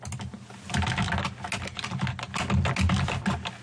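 Computer keyboard typing: a quick run of keystrokes that starts about a second in and continues almost to the end, as a name is typed in.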